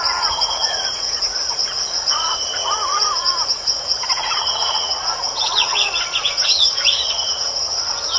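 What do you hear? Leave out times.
Many small birds chirping and singing over one another.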